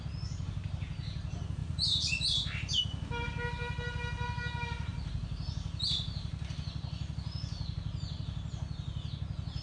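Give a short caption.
Small birds chirping in tree foliage.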